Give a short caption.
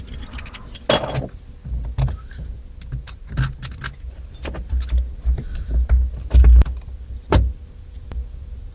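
Metal parts of a car starter motor being handled and scraped by gloved hands: scattered clinks and knocks with scratching.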